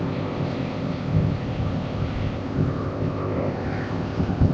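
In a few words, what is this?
engine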